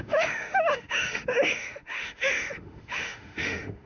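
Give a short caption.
A man laughing in short, breathy bursts.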